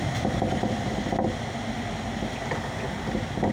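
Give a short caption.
Steady engine and road noise inside a Solaris Urbino 18 III articulated bus on the move.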